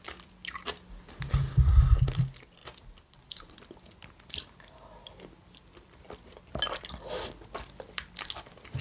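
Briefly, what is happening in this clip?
Mukbang eating sounds: slurping spoonfuls of borscht and crunching and chewing baguette croutons, with many short sharp clicks throughout.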